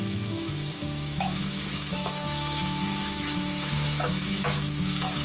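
Minced lean meat, ginger and thick broad-bean sauce sizzling in oil in a stainless steel pan while a wooden spatula stirs them, with a couple of sharper scrapes of the spatula against the pan.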